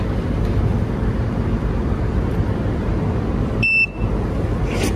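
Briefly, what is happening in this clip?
iJooz orange juice vending machine working through its cycle, a steady low running noise with a few faint squeaks.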